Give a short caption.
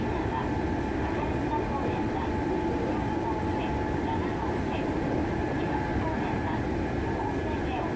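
Hankyu 7000 series electric train running at speed, heard from inside the car.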